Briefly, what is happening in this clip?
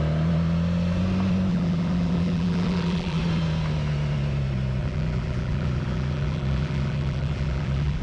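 A vehicle's engine under way.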